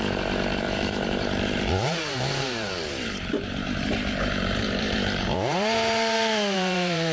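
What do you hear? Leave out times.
Stihl chainsaw cutting through a pine trunk: the engine revs up to full throttle in two long bursts.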